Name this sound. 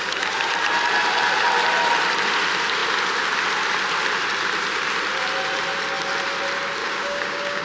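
applause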